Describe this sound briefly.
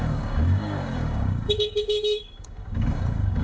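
Honda CRF150L single-cylinder engine running and revved up and down, with the bike's electric horn tooted in quick short beeps.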